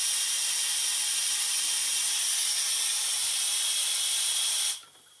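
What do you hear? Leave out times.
Pratt & Whitney ST6L-73 twin-shaft gas turbine APU running.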